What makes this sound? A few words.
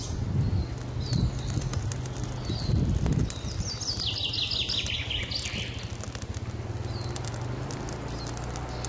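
songbird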